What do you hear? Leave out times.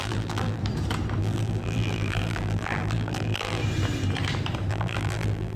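Stiff clear plastic blister packaging crackling and snapping as it is prised open by hand.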